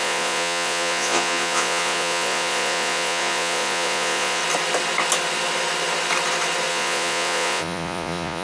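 Steady background hiss and hum with a few light clicks of wire leads and clips being handled at a speaker's terminals. Near the end the hiss drops suddenly and a low rumble takes its place.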